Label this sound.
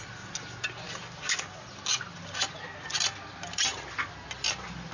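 scraping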